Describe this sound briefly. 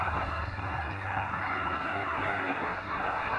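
Degen DE1103 portable receiver tuned to 4010 kHz AM, playing a weak Birinchi Radio shortwave signal barely above heavy static, with a low hum underneath. The static holds steady.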